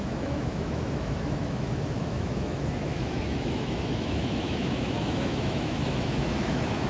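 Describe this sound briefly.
Rushing white water of the Düden stream tumbling over rapids above the waterfall.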